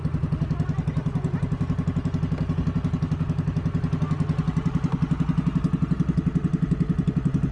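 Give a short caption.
Outrigger fishing boat's engine running steadily with an even, rapid beat.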